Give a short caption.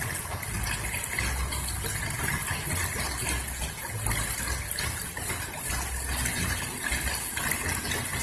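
Shallow creek babbling steadily over a small rocky riffle: an even trickling and splashing of running water.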